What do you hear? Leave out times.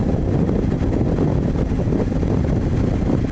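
Honda sidecar motorcycle running along the road, with wind rushing over the microphone.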